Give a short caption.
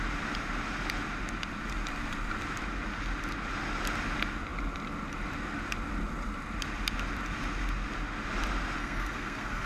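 Motorcycle cruising at steady speed on a gravel road, its engine running evenly under wind noise on the camera microphone, with a few faint sharp ticks.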